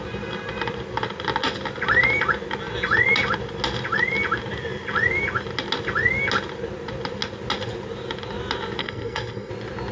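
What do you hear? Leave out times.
Fireworks going off: scattered sharp bangs and crackles of shells bursting.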